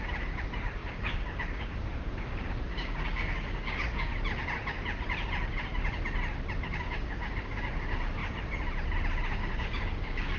lippstadt, friedrichstraße, crows tree
in the evening. crows gathering in two trees along the silent water arm of the lippe river
soundmap nrw - social ambiences and topographic field recordings